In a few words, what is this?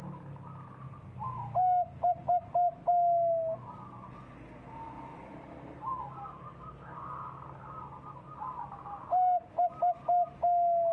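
zebra dove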